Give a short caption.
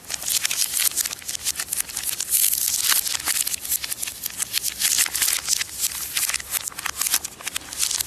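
Plastic snack wrapper of a Kinder Cereali bar crinkling, rustling and tearing in the hands.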